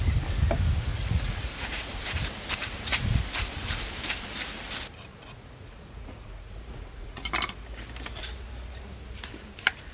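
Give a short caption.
A knife chopping watermelon flesh inside a stainless steel bowl, a dense run of clicks and dull thuds. After a pause a spoon mashes the chopped flesh in the bowl.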